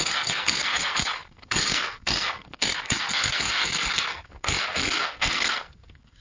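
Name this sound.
chipping hammer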